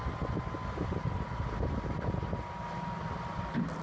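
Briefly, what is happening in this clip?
Dresser 520B wheel loader's diesel engine running and revving up and down several times as the boom and bucket are worked.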